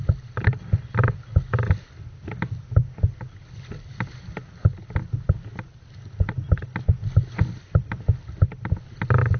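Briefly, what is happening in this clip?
Kayak moving through choppy sea: water slapping and splashing against the hull in irregular, rapid knocks, over a steady low wind rumble on the microphone.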